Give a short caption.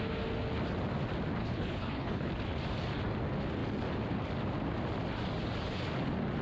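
Heavy wind noise buffeting the microphone over a Yamaha MT-10's crossplane inline-four engine running hard at high motorway speed, speed climbing well past 200 km/h.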